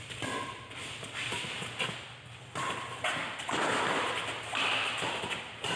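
Badminton rally: rackets striking the shuttlecock and players' shoes shuffling and scuffing on the dirt court, an uneven run of taps and scrapes.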